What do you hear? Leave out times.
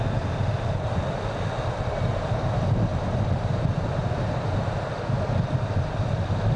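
Mercedes-Benz Citaro city bus driving along the road.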